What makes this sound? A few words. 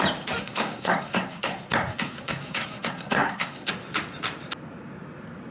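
knife chopping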